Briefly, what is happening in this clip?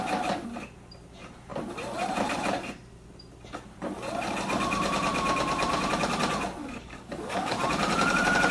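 Electric sewing machine stitching in about five separate runs, its motor whine rising as it speeds up and falling away as it stops.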